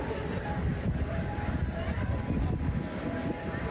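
Loud, unsteady low rumble of outdoor street noise, with voices mixed in.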